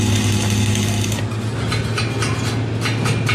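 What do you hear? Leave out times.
Workshop machinery running with a steady low hum.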